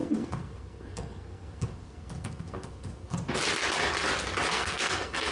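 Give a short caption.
Foil snack wrapper of a protein cookie being torn open and crinkled by hand.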